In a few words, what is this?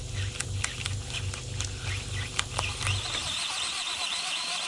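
boat motor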